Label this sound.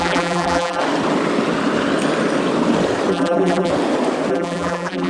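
river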